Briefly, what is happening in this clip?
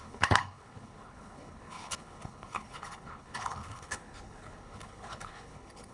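Thin wooden tiles knocking and clicking against a wooden frame as they are slid out by hand.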